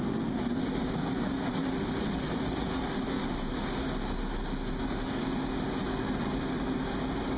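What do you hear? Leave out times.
Rome Metro train pulling out of an underground station: a steady, loud rumble of the moving train.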